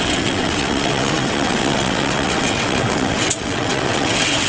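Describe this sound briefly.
GE CC203-class diesel-electric locomotive hauling a train slowly past at close range: the diesel engine runs under a steady rumble of wheels on rail, with a few sharp clicks over the rail joints.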